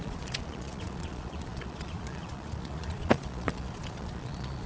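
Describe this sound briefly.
Light rain falling on a woodland pond: scattered raindrop ticks and drips on the water over a steady low hum. A few short falling chirps come through.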